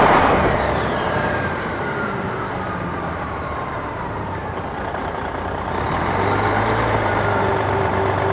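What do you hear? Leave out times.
Detroit Diesel Series 60 engine of an MCI D4000 coach, heard from the rear seats.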